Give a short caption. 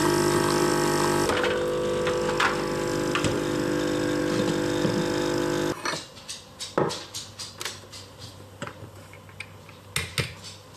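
Nespresso CitiZ capsule coffee machine brewing an espresso.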